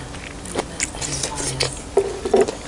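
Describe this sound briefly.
A person eating close to the microphone: biting and chewing with a string of short wet clicks and smacks.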